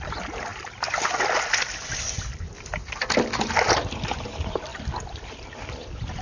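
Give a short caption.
Shallow muddy water splashing and sloshing in irregular bursts as someone wades and scoops through it with hands, a bowl and a plastic basket.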